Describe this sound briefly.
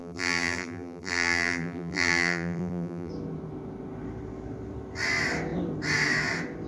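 A crow cawing.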